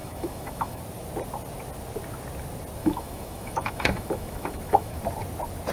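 Small waves lapping and slapping against a boat hull in irregular little splashes, over a steady low rumble.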